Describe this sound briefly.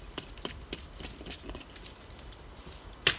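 Footsteps crunching and scuffing on rocky, gritty ground while climbing a steep slope, with irregular clicks and scrapes of stones and gear.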